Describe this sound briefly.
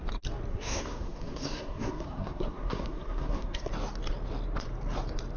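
Close-miked eating: a person biting, crunching and chewing food, with many small wet clicks and crackles.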